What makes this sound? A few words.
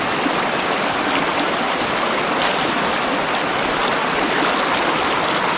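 river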